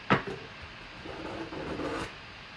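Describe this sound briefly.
Knife cutting through tape on a cardboard box.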